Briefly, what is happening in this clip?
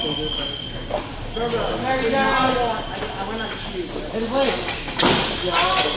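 Fencing blades striking each other during a bout.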